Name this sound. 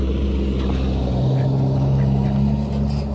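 engine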